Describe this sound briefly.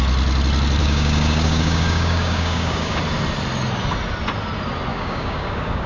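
Heavy truck's diesel engine running under load, heard from on the truck, its pitch falling and climbing again through gear changes.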